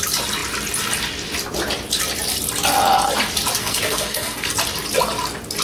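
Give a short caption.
Chicken broth splashing steadily as it is poured from a carton into a crock-pot.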